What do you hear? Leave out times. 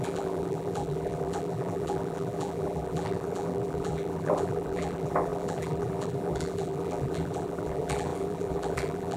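Beko WDC7523002W washer-dryer running its drying cycle: a steady hum from the drum motor and drying fan, with scattered light clicks and knocks as the laundry tumbles in the drum.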